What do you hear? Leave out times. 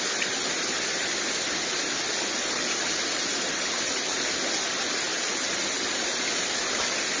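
Shallow river water running and rippling over stones, a steady rushing close to the microphone with a few brief ticks.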